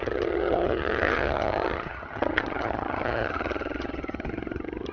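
KTM enduro dirt bike's engine revving as the bike works up out of a muddy rut: the pitch rises and falls unevenly, then holds steadier at a high rev for the second half. Scattered knocks and bumps come with it.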